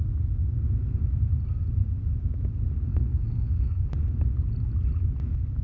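Wind buffeting an action camera's microphone: a steady low rumble, with two sharp clicks about four and five and a half seconds in.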